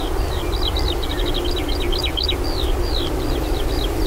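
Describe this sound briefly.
Eurasian skylark singing on and on, a fast, unbroken stream of high chirps and trills, over a low steady rumble of distant traffic.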